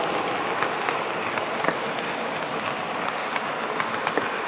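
Model train running along the track: a steady rumble of wheels and motor with frequent irregular light clicks.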